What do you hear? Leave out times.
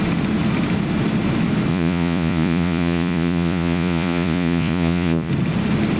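Steady low cabin rumble of a Boeing 777-200 taxiing, heard from inside the passenger cabin: engine and airframe noise at taxi power.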